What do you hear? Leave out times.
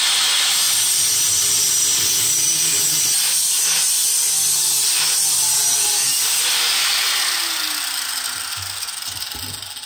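Angle grinder with a cut-off wheel cutting through a steel radiator-mount frame.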